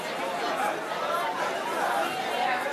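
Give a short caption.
Indistinct chatter of several people talking at once, fairly quiet and steady, with no single voice standing out.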